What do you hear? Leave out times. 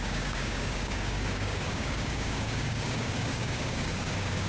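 Steady rushing wind noise on the microphone.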